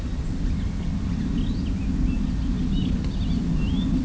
ambience in the yard captured by recorder on the table. serene atmosphere of sunny summer afternoon. birds chirping on the trees around and in the distant forest. neighbor drilling with his tools. insects buzzing. rustle of a newspaper on the table. picking up a cup and fruits from the table. plane roar exactely every three minutes appart. clang of the chair body when adjusting. (roland r-07)